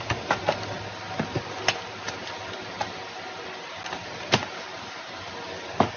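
Irregular light clicks and taps of small computer parts and hand tools being handled during a repair, over a steady low background hum.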